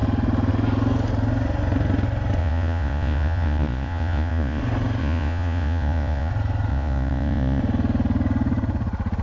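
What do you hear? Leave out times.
Suzuki DR650's single-cylinder four-stroke engine running on a dirt trail, the throttle opening and closing.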